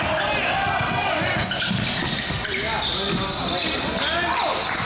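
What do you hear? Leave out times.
Live sound of a basketball game in a gym: a basketball bouncing on a hardwood court amid players' and spectators' voices calling out and chattering, echoing in the large hall.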